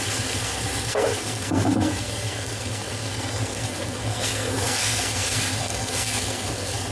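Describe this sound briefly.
Tomato sauce sizzling in a nonstick frying pan just after it has gone in on top of fried meat and onions.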